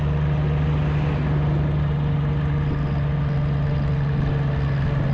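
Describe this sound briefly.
Old tractor engine running steadily on the road, heard from on board.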